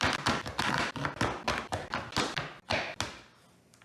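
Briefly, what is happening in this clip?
Kitchen knife chopping semisweet chocolate bars on a plastic cutting board.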